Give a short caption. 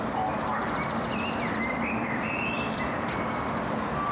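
Park ambience: a steady wash of distant background noise.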